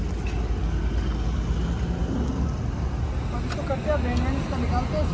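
Steady low noise of road traffic, with faint voices in the background.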